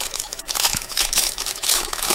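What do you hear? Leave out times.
The plastic wrapper of a 2021 Panini Contenders baseball card pack crinkling and tearing as gloved hands rip it open.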